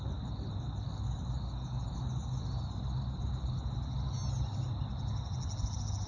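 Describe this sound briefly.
Steady high-pitched chorus of insects chirping at dusk over a low rumble.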